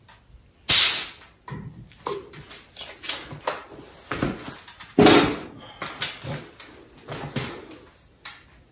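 Irregular handling noises: a string of short rustles and scrapes. The loudest come about half a second in and again about halfway through.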